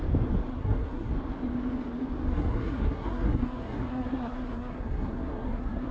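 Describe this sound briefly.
Steady rush of a bicycle ride on a city street: wind buffeting the microphone over the hum of tyres on asphalt and city traffic.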